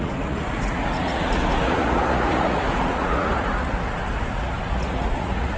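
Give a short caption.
Road traffic passing.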